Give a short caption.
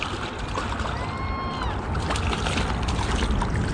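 River current rushing and lapping against bank rocks close to the microphone, with scattered splashes as a hooked brown trout is drawn to a landing net.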